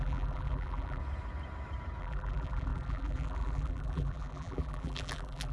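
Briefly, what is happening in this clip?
Ford F-150 pickup's engine idling steadily.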